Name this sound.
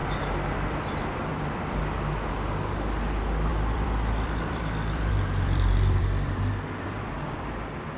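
traffic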